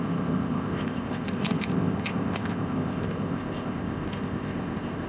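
A few faint metallic clicks of keys and key rings shifting on a keychain in the hand, mostly between one and a half and two and a half seconds in, over a steady low hum.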